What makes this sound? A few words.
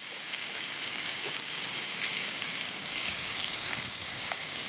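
frying pan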